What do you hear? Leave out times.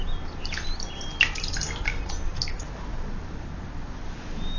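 Water splashing and dripping in a glass bowl as apples are rubbed and washed by hand.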